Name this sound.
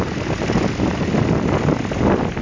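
turboprop aircraft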